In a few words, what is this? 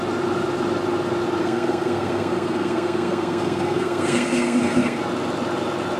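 metal lathe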